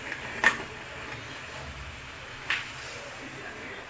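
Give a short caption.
Aluminium pressure-cooker lid being handled and lifted off the pot: a string of light metal clinks and knocks.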